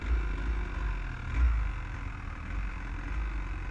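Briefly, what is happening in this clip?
Off-road vehicle engine running with a heavy low rumble while riding over a dirt trail.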